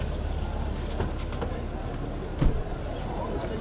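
An SUV door shutting with a single thump about two and a half seconds in, over a steady low engine hum and people talking.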